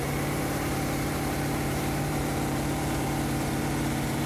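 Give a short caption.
A jet boat's Chevy 458 V8 running at low rpm, its engine speed stepping up and back down a few times.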